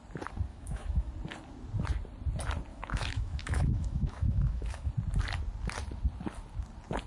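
Footsteps on a paved pavement: a run of irregular short steps and clicks over a low rumble that swells about halfway through.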